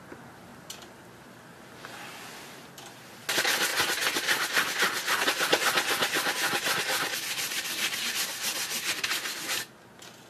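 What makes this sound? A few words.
shoe brush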